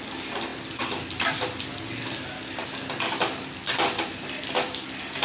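Vermicelli frying in ghee in a steel pan, a metal ladle stirring it and scraping the pan several times.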